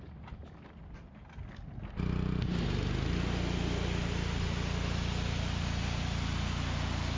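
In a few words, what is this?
pressure washer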